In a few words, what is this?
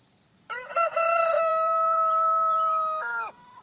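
rooster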